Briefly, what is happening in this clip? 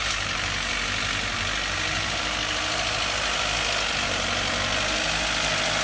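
Off-road buggy's engine running steadily at low revs as it crawls.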